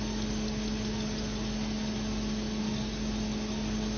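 Steady operating-room background: a constant low hum over a light hiss, with no distinct sounds.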